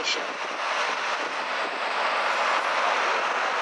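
Steady rushing noise of traffic and moving air heard from the open top deck of a moving tour bus.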